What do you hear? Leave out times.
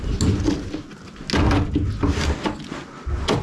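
Knocks, clicks and rattles of pliers and hands working loose the condensate trap and drain hose fittings of a high-efficiency gas furnace. There are about a dozen separate knocks.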